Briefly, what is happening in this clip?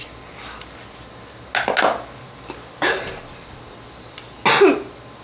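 Clicks and handling noises from a plastic compact mirror being picked up and opened.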